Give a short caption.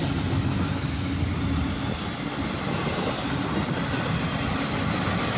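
Florida East Coast Railway intermodal freight train's double-stack container cars and trailer flatcars rolling past, a steady rumble of steel wheels on the rails.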